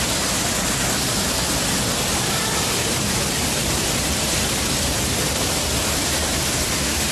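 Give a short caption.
Waterfall: a steady, loud rush of falling water, even and unbroken throughout.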